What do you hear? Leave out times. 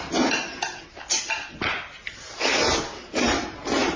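Two people eating noodles with chopsticks: slurping and chewing in short irregular bursts, with chopsticks clicking against dishes.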